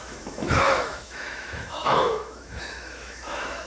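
Human breath gasps: two sharp, breathy gasps about a second and a half apart, each falling in pitch, as the breath runs out during a long forced exhale held in a deep squat.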